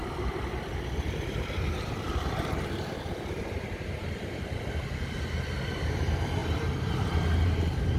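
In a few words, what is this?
car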